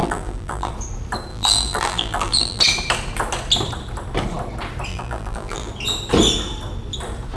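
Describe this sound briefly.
Table tennis rallies: the celluloid-type ball clicking off bats and table in quick exchanges, several rallies with pauses between them.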